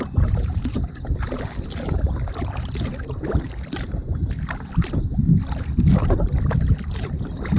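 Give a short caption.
Kayak being paddled on a river: irregular splashes and drips of water from the paddle, over a low wind rumble on the microphone.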